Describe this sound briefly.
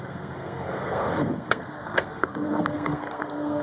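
Truck driving on a street, heard from inside the cab: steady engine and tyre noise.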